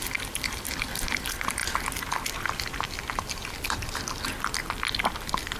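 A maltipoo eating chunky food from a glass bowl: an irregular run of quick wet chewing and smacking clicks.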